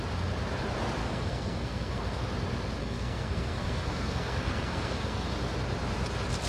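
Lorry engine and road noise heard from inside the cab while driving: a steady low hum under an even rushing noise.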